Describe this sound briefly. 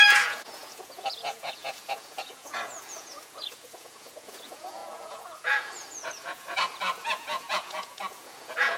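A flock of domestic geese honking and gabbling.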